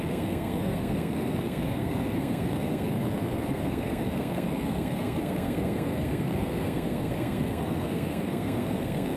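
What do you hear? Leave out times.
Cessna 177RG Cardinal in flight: steady drone of its four-cylinder Lycoming engine and propeller mixed with airstream rushing over an exterior under-wing camera.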